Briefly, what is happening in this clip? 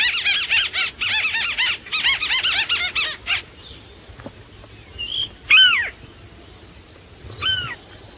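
White-browed crake (tikusan) calling.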